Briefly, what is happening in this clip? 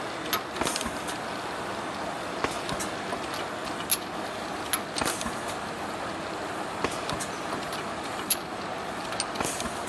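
Hunter Model 305 liquid filling machine with MKII liquid nozzle running steadily while filling small bottles with water.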